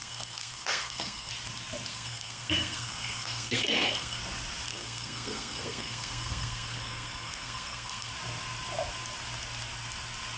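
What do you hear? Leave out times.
Ginger strips sizzling in hot oil in a nonstick wok, being toasted so they give up more flavour.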